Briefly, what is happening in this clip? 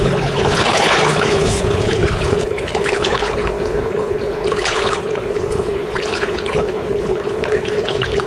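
Water splashing and sloshing a few times.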